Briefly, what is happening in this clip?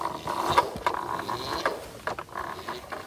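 Close handling noise: scraping and rustling of objects moved against each other right by the microphone, with scattered sharp clicks and rattles.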